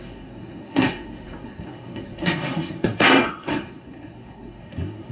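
Kitchen handling noises: a single knock about a second in, then a clattering run of knocks and scrapes, the loudest just after three seconds with a brief ring, as of pots, lids or dishes being handled.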